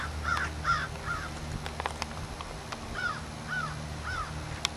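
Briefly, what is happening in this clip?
A bird calling.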